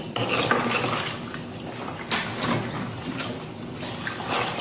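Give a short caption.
Wooden spoon stirring a thin mix of milk, yeast and sugar in a large white plastic bowl: repeated scraping strokes against the bowl with the liquid swishing.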